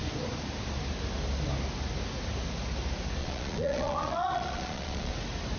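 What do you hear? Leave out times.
A few short shouted vocal calls, some sliding up in pitch.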